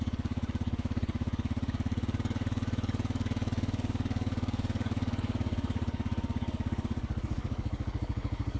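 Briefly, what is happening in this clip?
A motor vehicle's engine running steadily at low speed, a continuous low drone.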